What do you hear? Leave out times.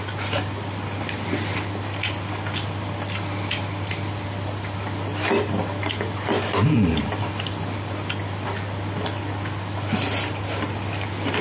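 Eating by hand at a table: scattered small clicks and taps of fingers and a spoon against ceramic plates and bowls, over a steady low hum.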